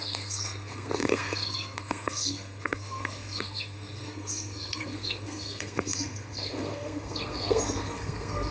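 Small birds chirping, short high calls scattered throughout, with a dozen or so sharp clicks in the first half.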